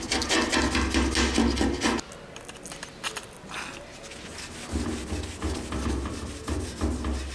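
A shop rag scrubbing and wiping the side of a handmade aluminum fuel tank. It opens with a quick run of rubbing strokes for about two seconds, goes quieter, then slower wiping strokes start about five seconds in. The tank is being cleaned around its cracked weld before welding.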